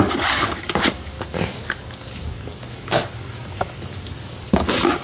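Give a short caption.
Spare parts and their packaging being handled: scattered clicks, taps and knocks at irregular intervals, a few sharper than the rest.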